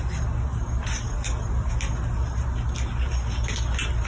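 Scattered light clicks and crinkles of a slim cardboard crochet-hook box being handled and opened, over a low steady hum.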